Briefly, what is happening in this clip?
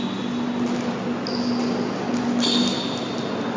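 Badminton players' court shoes squeaking on the sports-hall floor: several short, high squeaks.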